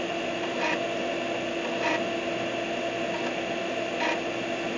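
Amiga 3.5-inch floppy drive grinding: short rasping grinds about once a second over a steady hum. This is the Amiga's dreaded 'grind of death', the drive retrying a worn-out disk it cannot read.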